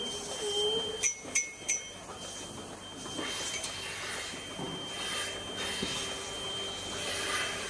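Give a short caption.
Dairy milking parlour equipment running: a steady hiss and hum from the vacuum milking system.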